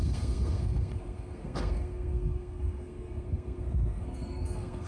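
Nagoya Municipal Subway 3000 series train moving slowly along the platform: a low rumble, with a sharp click about two seconds in and a steady hum from then on.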